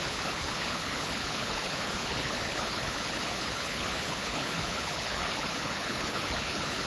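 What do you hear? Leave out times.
Miners Falls, a tall waterfall, pouring down a cliff into the pool below: a steady, even rush of falling water.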